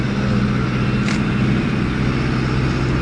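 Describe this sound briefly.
An engine running steadily, an even low hum with no revving.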